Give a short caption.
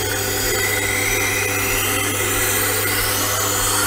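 Tormek wet sharpening machine running with a steady motor hum while a kitchen knife held in its jig is ground against the turning wheel, a continuous scraping rasp.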